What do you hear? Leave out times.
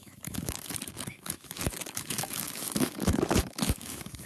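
A shiny plastic wrapper being torn open and crumpled by hand, with dense crinkling and crackling.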